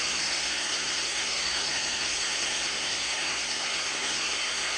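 Logan metal lathe running while a tool takes a taper cut on an aluminum bar, fed by hand with the compound rest crank: a loud, steady machine noise with a strong high hiss.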